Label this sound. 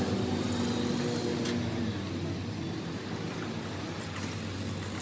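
engine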